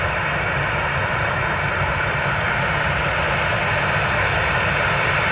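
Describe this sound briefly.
Boeing 737-700's CFM56-7B turbofan engines running as the airliner taxies close by: a steady jet whine over a low rumble that grows gradually louder.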